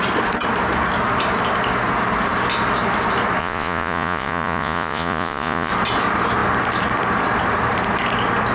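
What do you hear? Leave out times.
Aquarium filter running.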